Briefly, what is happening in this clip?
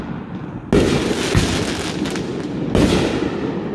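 Aerial fireworks shells bursting: four sharp bangs.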